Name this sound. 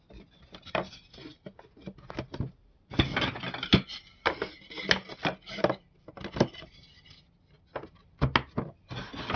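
wooden frame parts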